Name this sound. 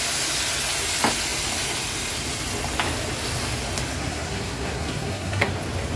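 sizzling pan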